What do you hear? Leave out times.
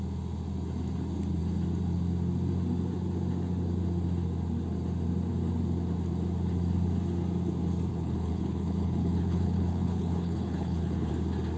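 Heavy diesel engines of Komatsu crawler bulldozers running with a steady low drone.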